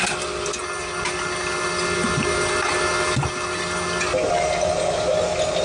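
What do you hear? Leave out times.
Espresso machine pump humming steadily while a shot extracts, with a few knocks and clatters from handling plastic cups of ice.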